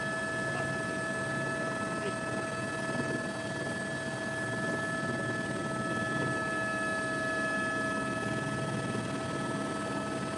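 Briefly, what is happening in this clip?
Helicopter in flight heard from inside the cabin: a steady whine of several high tones over a dense, even rumble of rotor, engine and airflow noise.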